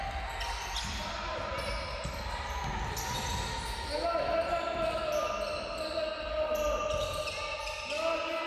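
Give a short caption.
A basketball dribbled on a wooden hall floor, with voices calling out, all echoing in a large sports hall.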